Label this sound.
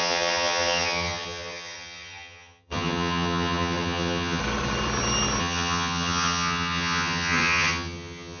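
power tools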